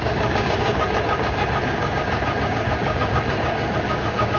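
Dough divider-rounder's electric drive switching on abruptly and running steadily with a fast, even rattle while its lever is held down, working the dough into balls.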